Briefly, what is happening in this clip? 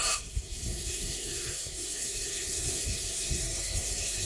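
Bench grinder running, its abrasive wheel grinding a curved metal knife part: a steady hiss of metal against the wheel over the motor's hum.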